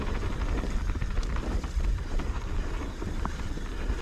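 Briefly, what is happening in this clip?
Wind buffeting a helmet- or chest-mounted camera's microphone while a mountain bike rolls fast down a dirt trail, with tyre noise and many short rattles and knocks as the bike goes over bumps.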